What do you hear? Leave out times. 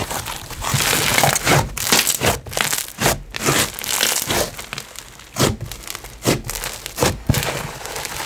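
Overactivated clear glue snow fizz slime (Slime Obsidian's Galaxy Fizz) being squished and stretched by hand, giving dense crackling sizzles and many bubble pops.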